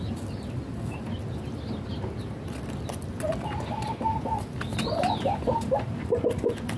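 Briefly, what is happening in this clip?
Chickens clucking now and then, short calls in clusters, over a scatter of small sharp clicks of beaks pecking at bread crumbs on hard ground.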